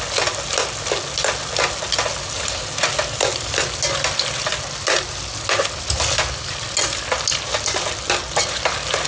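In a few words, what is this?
stirring pot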